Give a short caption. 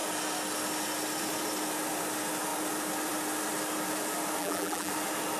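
CNC router's 9 kW HSD electric spindle running steadily at a constant pitch as a V-shaped engraving bit cuts a drawing into a board, with the vacuum hold-down pump running underneath.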